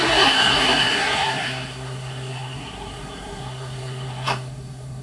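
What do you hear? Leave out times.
Hörmann electric garage door operator raising a sectional garage door, faint.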